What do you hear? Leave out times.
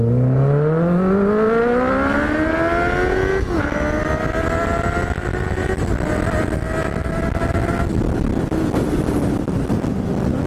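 Honda CB650F inline-four motorcycle engine pulling away from a stop.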